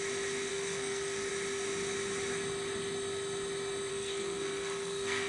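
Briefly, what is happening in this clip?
A steady, unchanging hum on one pitch.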